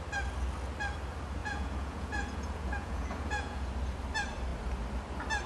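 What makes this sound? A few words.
bird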